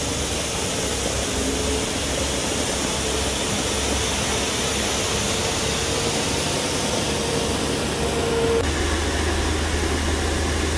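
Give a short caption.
Caterpillar motor grader working: steady engine and machinery noise with a hiss.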